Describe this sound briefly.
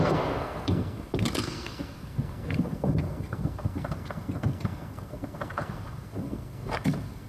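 Ratchet wrench clicking in quick runs while the side mirror's mounting screw is undone, with scraping and handling noise. Two heavy low thumps stand out.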